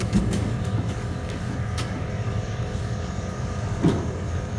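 Inside a stopped Em-series (81-501/502/503) metro car: a steady low hum with faint steady whining tones from the car's equipment, and two short knocks, one about half a second in and one near the end.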